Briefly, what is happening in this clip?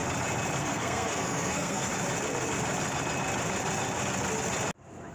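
Loud, steady din of a busy fairground: indistinct voices over a continuous mechanical hum. It starts and cuts off abruptly.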